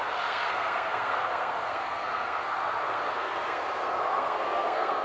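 Jet engines of an Air China Boeing 737-300 running as the airliner rolls along the runway: a steady, dense rushing roar that slowly grows louder.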